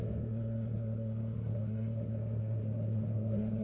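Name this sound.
motorcycle exhaust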